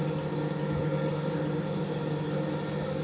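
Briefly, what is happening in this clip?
Reef aquarium's pumps and circulation equipment running with a steady, unchanging hum and hiss.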